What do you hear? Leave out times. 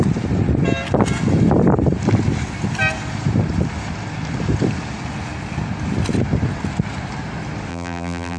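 Wind gusting on the microphone over the low rumble of a small passenger boat's engine and the water.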